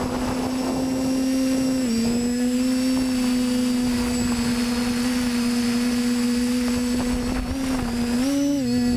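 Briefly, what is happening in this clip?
Small camera drone's electric motors and propellers humming steadily at one high pitch, the pitch rising or dipping briefly a few times as it changes speed in flight.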